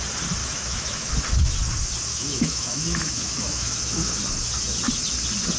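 Steady high-pitched chorus of insects singing, with a soft low thump about one and a half seconds in.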